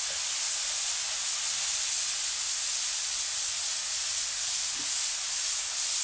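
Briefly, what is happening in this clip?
Hot oil and ground spice masala sizzling hard and steadily in a wok: water has just been splashed into the frying chillies and spices. The hiss eases only slightly.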